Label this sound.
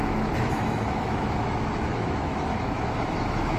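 bus engine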